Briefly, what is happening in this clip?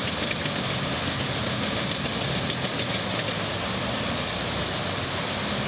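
Floodwater of a swollen creek rushing steadily over a washed-out crossing, a dense unbroken noise, with the low steady drone of a hydraulic excavator's diesel engine underneath, plainest in the first two thirds.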